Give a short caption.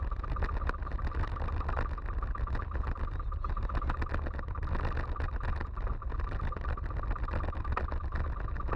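Small outrigger fishing boat's engine running steadily under way, with wind buffeting and rough sea noise.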